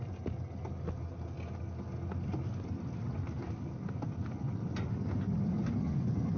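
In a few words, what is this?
miniature locomotive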